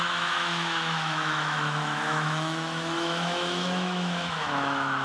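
Car engine held at high revs over a steady rushing hiss of tyre noise. The revs drop a little near the end.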